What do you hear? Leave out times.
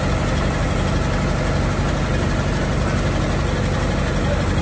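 Diesel engines of a purse-seine fishing boat running at a steady idle, a low even drone with no change in speed.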